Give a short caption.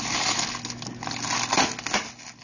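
Plastic mailer bag crinkling as it is handled and slit open with a small knife, with a few sharp knocks.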